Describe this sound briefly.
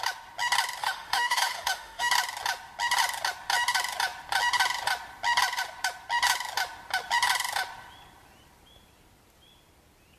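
Pair of sandhill cranes calling together, heads thrown back.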